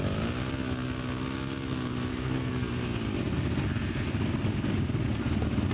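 Several off-road motorcycles running as they ride past through mud. One engine's note rises just after the start, holds steady, then drops away after about three seconds, over the steady rumble of the other bikes.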